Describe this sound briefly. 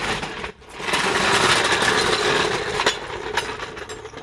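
Red steel floor jack rattling in loud, uneven bursts as it is rolled over an asphalt driveway into position.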